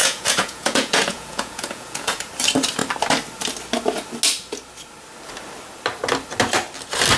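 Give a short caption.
Hard plastic Hot Wheels Race Crate panels and track pieces being unclipped and handled: a string of irregular plastic clicks, clacks and snaps.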